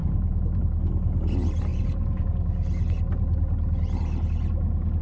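A boat's engine running steadily at idle, a constant low hum, with a few brief higher hissing sounds over it.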